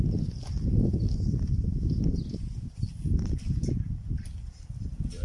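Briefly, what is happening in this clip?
Sheep bleating several times.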